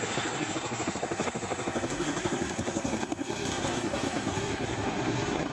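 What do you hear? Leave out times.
Boeing CH-47 Chinook tandem-rotor helicopter flying past close by, its rotors and twin turboshaft engines making a loud continuous noise with a high, steady turbine whine over it.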